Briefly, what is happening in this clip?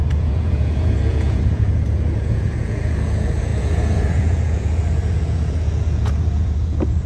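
Outdoor street ambience dominated by a steady low rumble, with a few faint clicks scattered through it.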